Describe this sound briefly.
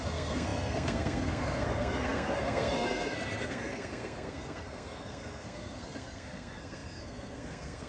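Intermodal freight cars rolling past, a steady rumble and clatter of wheels on the rails.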